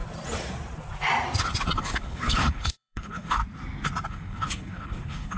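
A person breathing hard, panting close to the microphone, with low wind rumble. About halfway through the sound cuts out completely for a moment, and after that come a few scattered light clicks and rustles.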